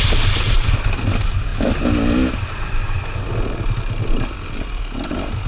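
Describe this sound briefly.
Dirt bike engine revving in repeated bursts, its pitch climbing and dropping with the throttle, over steady wind and rumble on the helmet microphone and knocks from the tyres over rough ground.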